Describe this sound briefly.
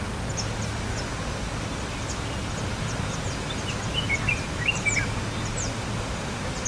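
Small songbirds calling: thin high chirps and short whistled notes over a steady background hiss.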